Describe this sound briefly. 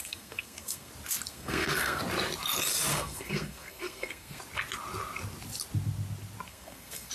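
Close-miked eating sounds: wet chewing of a soft red bean bun with small clicks.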